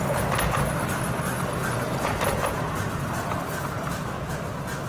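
Miniature railway passenger coaches rolling past on the track: a steady low rumble with two short clusters of clicks from the wheels passing over rail joints, about half a second and about two seconds in, fading as the train moves away.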